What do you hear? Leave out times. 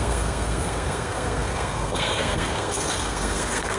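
Soft rustling of straw mulch and a few small knocks as a seedling is handled and planted, over a steady low background rumble.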